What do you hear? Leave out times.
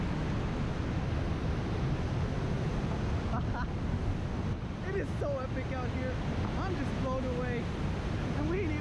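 Loud, steady rush of a mountain stream swollen with snowmelt, pouring down a waterfall over rock slabs close to the microphone.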